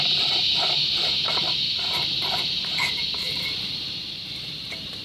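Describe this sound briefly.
Light metallic clicks and ticks as a valve spring compressor is screwed down onto a valve spring of a Honda outboard cylinder head.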